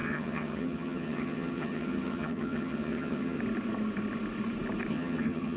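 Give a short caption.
Steady rushing noise of a bicycle being ridden along a path: wind on the microphone and tyre noise, unbroken throughout.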